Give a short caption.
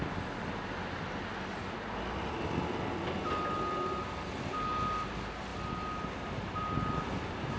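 Caterpillar 325D excavator's diesel engine running steadily.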